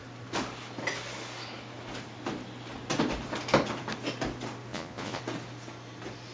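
Scattered light knocks and clicks, like objects being handled or set down, over a steady low hum. The knocks cluster about halfway through.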